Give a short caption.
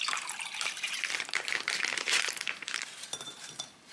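Chopsticks clicking and scraping against a ceramic frying pan and a ceramic plate as fried pieces are moved across, with scattered clinks of dishes.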